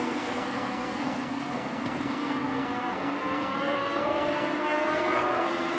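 A pack of Legends race cars running together at high revs, their Yamaha motorcycle engines overlapping. The engine pitch climbs from about halfway through as the cars accelerate.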